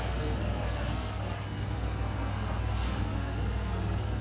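Steady low machine rumble, like a diesel engine or shop motor running, with a faint click or two.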